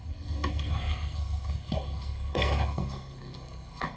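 A metal ladle stirring pork fry in a metal pot, knocking and scraping against the pot about four times, the loudest a little past halfway. Faint sizzling runs underneath as the pork dry-fries in its own fat.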